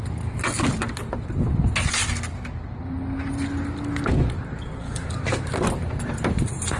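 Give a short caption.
2012 Hyundai Sonata's passenger doors being opened and shut by hand.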